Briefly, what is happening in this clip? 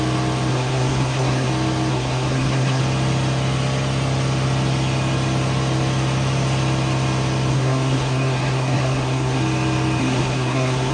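Old log skidder's engine running at a steady, constant pitch, heard from inside the operator's cab.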